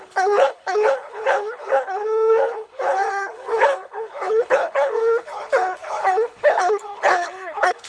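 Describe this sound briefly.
Several bear hounds on leashes baying and barking, a dense string of short barks mixed with longer howling bawls. The hounds have just been caught off a bear chase and are still worked up.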